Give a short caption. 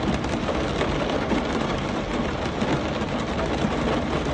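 Steady rain falling, with a few faint drips.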